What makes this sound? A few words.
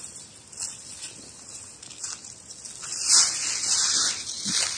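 footsteps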